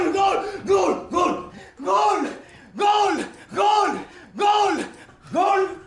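Football fans shouting a rhythmic victory chant after a goal. About nine loud, arching calls each rise and fall in pitch, quick at first and then roughly one a second.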